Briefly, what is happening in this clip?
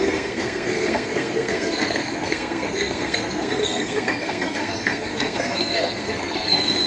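Manifest freight train's cars rolling past with a steady rumble and clatter, while the wheels give wavering high-pitched squeals.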